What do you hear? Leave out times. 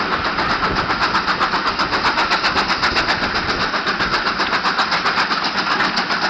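A steam-hauled train running along the line, heard from an open carriage window: a loud, steady rush of wind and running noise from the carriages, with the GWR Manor-class 4-6-0 locomotive 7828 Norton Manor working ahead.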